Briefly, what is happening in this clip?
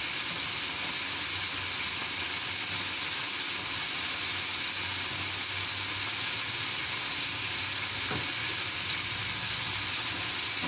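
Diced carrot, chayote, garlic and tomato sizzling steadily in hot oil in a skillet as they sauté and begin to brown, with a few faint knocks now and then.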